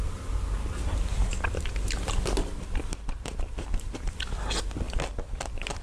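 Close-miked biting and chewing of a soft mousse-cake dessert: irregular wet, crackly mouth clicks over a steady low hum.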